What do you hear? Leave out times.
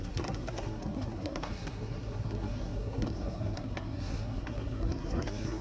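Inside a Mercedes car driving over a wet, muddy dirt road: a steady low rumble of engine and tyres, with scattered sharp ticks and taps throughout.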